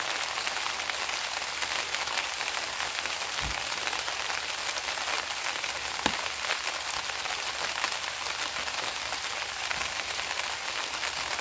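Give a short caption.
Light, steady rain, with a few louder single drops landing now and then.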